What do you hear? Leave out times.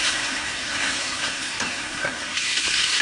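Food sizzling in a hot frying pan on a gas stove, a steady hiss.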